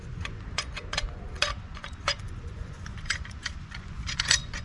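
Light irregular metallic clicks and clinks as a lambda sensor is screwed by hand into a stainless steel exhaust downpipe, over a steady low rumble.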